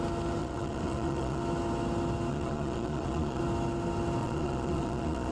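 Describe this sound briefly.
Steady aircraft engine drone heard on board, a broad rush with a steady hum and several fixed whining tones.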